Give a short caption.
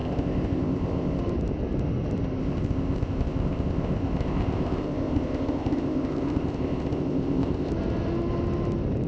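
In-car sound of a US Legends race car's Yamaha motorcycle engine at racing speed: its pitch climbs steadily along each straight.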